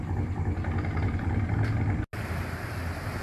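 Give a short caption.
Boat engine running steadily with a low throbbing rumble, under load as the boat pushes against the incoming tide to get through a sluice gate.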